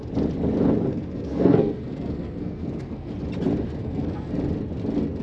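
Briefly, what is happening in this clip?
Tyre rumble over cobblestones heard inside the cabin of a Maxus e-Deliver 7 electric van at about 35 km/h.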